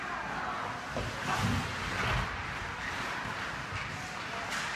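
Ice hockey play heard from rinkside: skates and sticks on the ice over the hum of the rink, a few dull thumps about two seconds in, and one sharp crack near the end.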